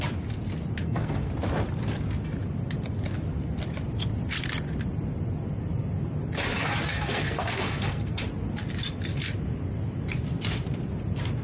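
Scrap metal clinking and clattering as junk shifts, scattered knocks over a steady low rumble, with a longer rattling clatter about six and a half seconds in.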